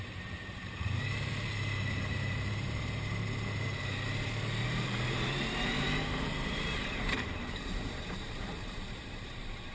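Touring motorcycle engine pulling away and accelerating, its drone starting about half a second in and rising slowly in pitch, then falling again about two-thirds of the way through, with wind and road noise on a helmet-mounted microphone.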